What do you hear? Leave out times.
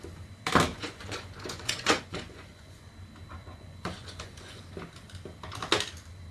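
Hard plastic parts of a Roomba robot vacuum being handled and unscrewed with a screwdriver: scattered clicks and knocks.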